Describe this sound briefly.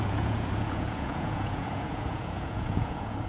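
Road traffic.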